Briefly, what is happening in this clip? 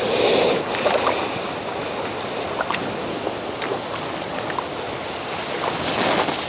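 Small waves lapping at the lakeshore with light wind, a steady wash.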